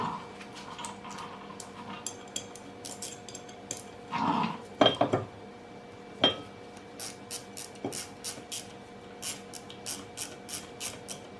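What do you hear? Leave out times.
Light metallic clinks and ticks of hand tools against a brake rotor and hub.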